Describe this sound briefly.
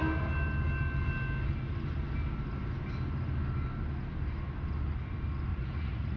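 Locomotive horn sounding long, long, short, long, the grade-crossing signal, over the train's steady low rumble.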